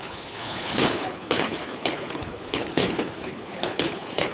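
Fireworks display: aerial shells bursting in a quick series of about eight sharp bangs, roughly two a second, over a continuous background of noise.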